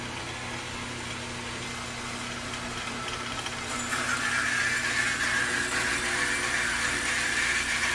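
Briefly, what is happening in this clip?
Ellis horizontal metal-cutting bandsaw running with a steady motor hum.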